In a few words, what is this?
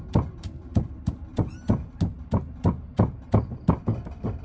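food preparation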